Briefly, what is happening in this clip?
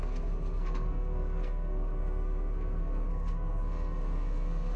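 Diesel engine of a land-clearing machine running steadily under work, with scattered clicks and cracks over the engine's steady drone.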